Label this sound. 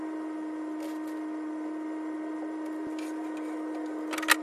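table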